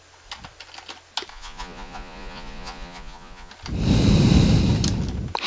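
Typing on a computer keyboard: a quick run of key clicks over about three seconds, then they stop.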